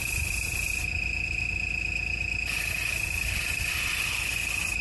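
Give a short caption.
Airbrush spraying acrylic paint.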